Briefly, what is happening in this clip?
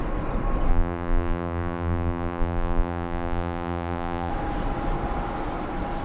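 Jet airliner engine noise: a steady rush with faint, steady whining tones.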